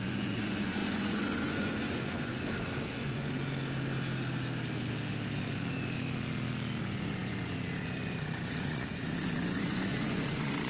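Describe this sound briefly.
Royal Enfield Shotgun 650's 648 cc parallel-twin engine heard from onboard while riding, its pitch rising and falling as the rider accelerates, rolls off and changes gear.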